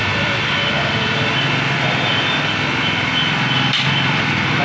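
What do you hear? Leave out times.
The hydraulic pump unit of a 4-ton double-cylinder scissor car lift running steadily with a low hum as it raises the lift.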